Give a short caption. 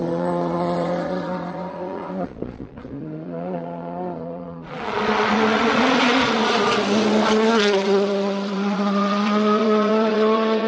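Rally cars on test stages driven hard past the spectators, engines running at high revs, the pitch climbing and dropping sharply with each gear change. The sound cuts abruptly from one car to another a few times.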